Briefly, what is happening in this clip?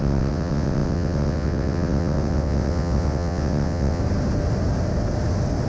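Spec Racer Ford (SRF3) race car at speed, heard from an onboard camera: the engine running hard under load, buried in heavy wind rush.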